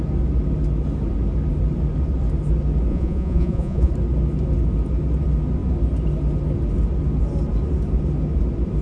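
Airbus A321-211's CFM56-5B turbofan engines at taxi power, heard inside the cabin: a steady low rumble with a faint, even whine above it.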